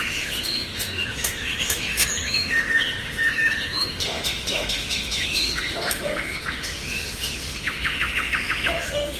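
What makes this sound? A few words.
songbirds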